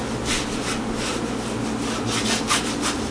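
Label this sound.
paintbrush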